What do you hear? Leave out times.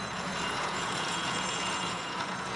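Rusty steel axe head being ground on a hand-cranked grinding wheel.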